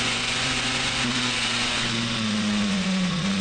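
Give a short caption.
Two-stroke single-cylinder engine of a Honda CR race bike with a 327cc TRX 250R motor, at high revs, with wind rush.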